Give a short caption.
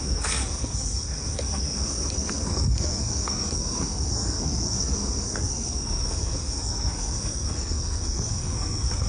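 Steady, high-pitched drone of a tropical insect chorus.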